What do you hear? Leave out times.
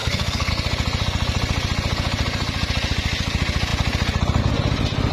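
Homemade table circular saw running steadily, its blade ripping a mahogany log lengthwise.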